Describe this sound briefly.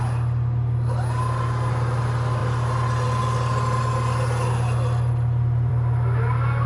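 Nachi SH200 industrial robot's servo drives whining as the arm moves through its axes, over a steady low hum.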